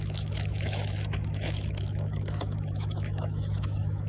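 Crinkling of a foil wrapper and handling of a cardboard wand box and card being unpacked, with one sharp click a little past two seconds in, over a steady low hum.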